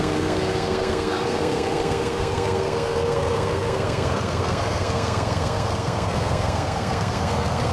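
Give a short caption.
John Deere farm tractor's diesel engine pulling a weight-transfer sled.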